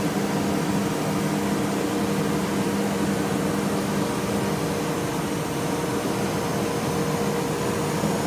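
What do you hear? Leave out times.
MultiCam 3000 Series CNC router running steadily, its spindle cutting a circle in a sheet while the dust-collection hose draws air at the cutter. It is a loud, even rush of noise with a few steady hums under it.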